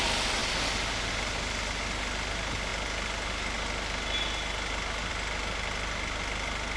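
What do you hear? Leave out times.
Steady rain with vehicles passing on a wet road.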